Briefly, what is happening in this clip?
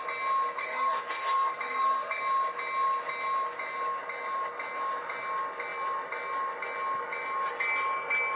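Sound decoder in an HO-scale model diesel locomotive playing through its small speaker.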